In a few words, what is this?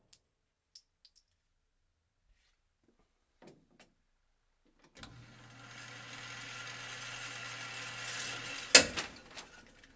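pistol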